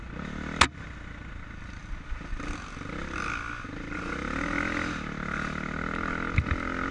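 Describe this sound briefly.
KTM 400 MXC single-cylinder four-stroke dirt bike engine running under load on a trail ride, its pitch rising and falling as the throttle is opened and closed, over the clatter of the bike on rough ground. Several sharp knocks cut through.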